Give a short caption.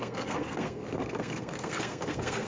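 Newborn micro mini piglets grunting softly and continually as they scuffle and shove at each other, with their feet scrabbling and the bedding and puppy pad rustling under them.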